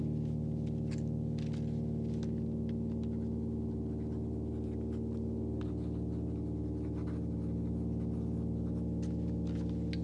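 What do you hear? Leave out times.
Steady, unbroken drone of a propeller aircraft's engines heard from inside the cabin, with scattered clicks and crackle over it.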